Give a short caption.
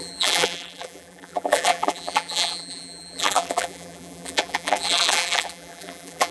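Cordless power ratchet running in short bursts of high motor whine, snugging down intake manifold bolts, with sharp clicks and knocks between the bursts; the loudest knock comes just after the first burst.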